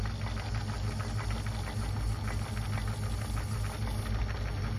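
Metal lathe running steadily, its cutting tool facing the end of a spinning brass bar, with the steady hum of the machine and a fine crackle of brass chips coming off the cut.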